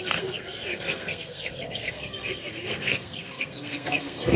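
Chickens clucking softly, with many quick high chirps through it. A brief low bump near the end.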